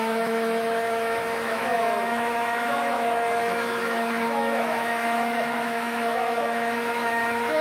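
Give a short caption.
Motor of a BS40 combined construction machine running with a steady whine.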